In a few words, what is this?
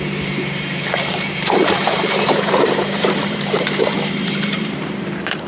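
fish splashing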